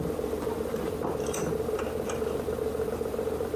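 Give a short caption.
A 3D-printed PLA wrench being set and clamped in a small metal bench vise.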